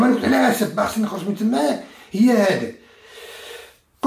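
A man talking in Moroccan Arabic in short phrases, pausing briefly near the end.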